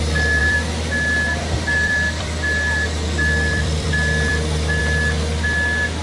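Amphibious long-reach excavator on pontoon tracks moving through swamp mud: its travel alarm beeps evenly, about four beeps every three seconds, over the steady hum of its engine.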